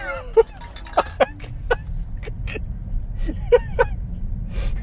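A man laughing in short, breathy bursts, over the low steady road noise inside a Tesla Model 3's cabin.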